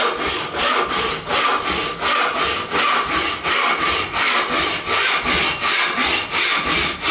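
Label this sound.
hand saw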